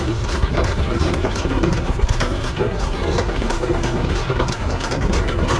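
Hand ratchet wrench clicking in quick runs as radiator bolts are loosened, with water trickling as the radiator drains.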